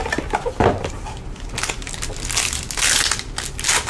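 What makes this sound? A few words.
pack wrapper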